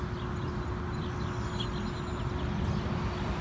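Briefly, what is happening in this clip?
Steady low outdoor rumble with a faint constant hum.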